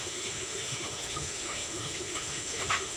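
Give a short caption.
Water running steadily with a continuous hiss, with a few faint clicks scattered through it.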